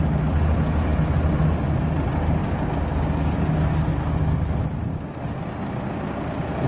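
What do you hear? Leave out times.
1989 Michigan L70 wheel loader's diesel engine running as the machine moves and works its raised bucket.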